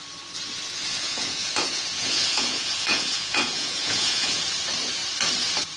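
Grated carrot and onion sizzling in oil in a kadai on low flame as a spatula stirs them, with four sharp knocks of the spatula against the pan. The sizzle starts just under half a second in and stops near the end.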